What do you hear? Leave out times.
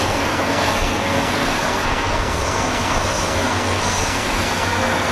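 Heavy diesel logging machinery running steadily, with an unbroken engine hum and mechanical noise.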